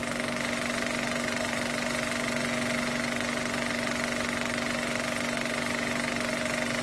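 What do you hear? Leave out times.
Film projector running: a steady, rapid mechanical clatter over a constant motor hum.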